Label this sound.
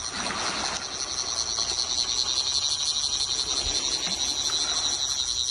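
waves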